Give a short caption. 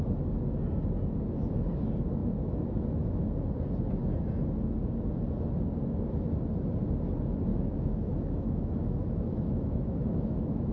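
Steady, low airliner cabin noise: engine drone and airflow heard from inside the passenger cabin, unchanging throughout.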